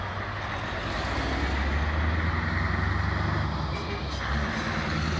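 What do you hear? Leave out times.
Trucks driving past in a convoy, engines rumbling and swelling as each one goes by, with horns tooting.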